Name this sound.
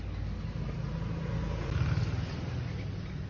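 car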